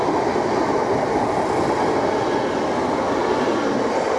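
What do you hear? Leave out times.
Class 465 Networker electric multiple unit pulling away, its traction motors giving several whines that rise steadily in pitch as it accelerates.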